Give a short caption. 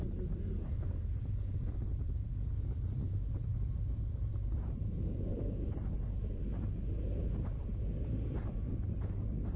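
Motorcycle engine running at road speed under a heavy rush of wind on the microphone.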